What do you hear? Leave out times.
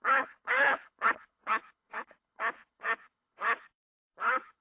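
Duck quacking in repeated runs, each opening with a few loud quacks and trailing off into softer, quicker ones, with short pauses between runs.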